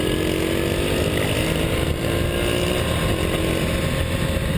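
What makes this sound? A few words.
scooter engine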